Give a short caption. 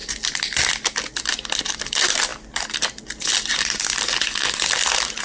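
Foil wrapper of a Pokémon trading card booster pack crinkling and tearing as it is ripped open by hand and the cards are pulled out, a dense, irregular crackle.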